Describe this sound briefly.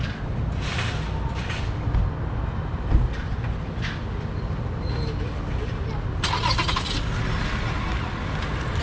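Steady outdoor traffic rumble.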